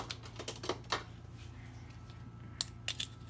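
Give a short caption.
Short plastic clicks and taps from handling a bottle of sublimation ink and a syringe.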